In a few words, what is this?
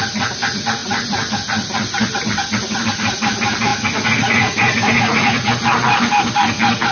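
cicada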